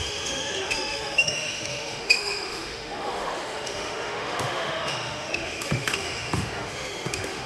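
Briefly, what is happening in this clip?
Badminton rally: sharp, irregular pops of rackets striking the shuttlecock, over background voices echoing in a large sports hall.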